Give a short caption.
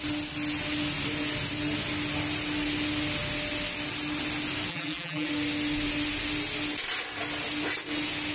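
Hydraulic press brake running: a steady motor hum with a constant low tone and a high whine over hiss.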